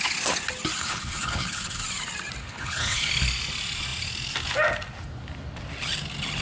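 1/24-scale ECX Barrage RC crawler driving over rough asphalt and concrete: a faint, steady motor and drivetrain noise with scattered small clicks, and one short, sharp sound about five seconds in.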